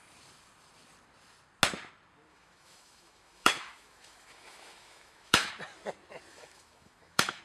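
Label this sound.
impact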